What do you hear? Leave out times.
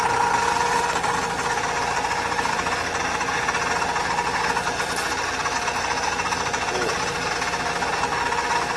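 Small fishing boat's engine and net-hauling gear running steadily, with a steady whine over the engine's rumble, while a gill net is hauled aboard.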